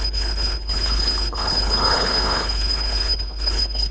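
Steady electrical hum and hiss of the recording chain, with a thin high-pitched whine, and a faint click about one and a half seconds in.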